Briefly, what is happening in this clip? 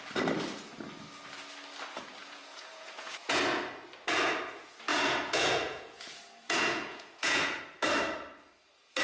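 Hammer strikes on wood framing, fastening a sheet of underlayment up the side of a door opening: a few light knocks.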